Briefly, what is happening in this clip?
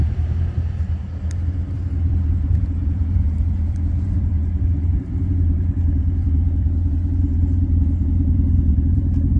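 Ford Mustang Mach 1's 5.0-litre V8 idling steadily through a REMUS cat-back exhaust with its valves fully open.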